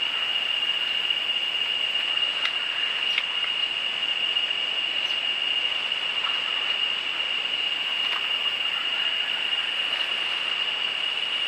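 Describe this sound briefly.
Trail-camera recording of rainforest ambience: a steady high-pitched whine over constant hiss, with a few faint ticks.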